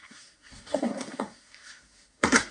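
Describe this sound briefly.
Irregular clicks, knocks and scraping of gloved hands and a screwdriver handling parts inside a desktop PC case while the 2.5-inch SSD and its SATA cable are taken out, with a few sharp knocks standing out among softer rustling.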